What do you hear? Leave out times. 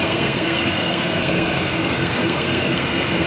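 Two-colour printing napkin folding machine (300 mm napkin size) running steadily: a dense, fast, even mechanical rattle of rollers and folding parts over a steady low hum.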